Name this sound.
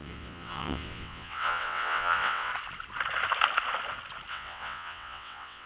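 fish splashing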